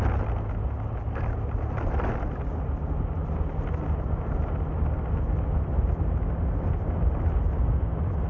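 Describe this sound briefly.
A vehicle on the move: a steady, heavy low rumble of engine and road noise.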